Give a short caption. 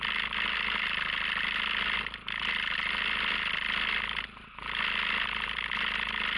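ATV engine idling steadily, picked up close by a camera mounted on its front.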